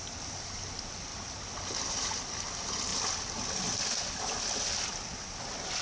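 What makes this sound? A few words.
wading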